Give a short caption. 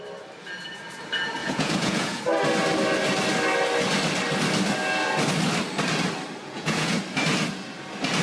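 CSX diesel freight locomotive sounds its air horn in two blasts.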